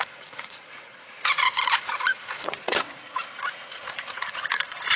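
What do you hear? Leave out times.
A board and a long aluminium spirit level being handled and laid on a timber frame: a string of light wooden knocks, clicks and metallic rattles.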